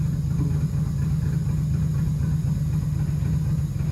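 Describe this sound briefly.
Nissan Skyline R32's RB25 straight-six idling steadily through a 4-inch exhaust, running super rich with low compression.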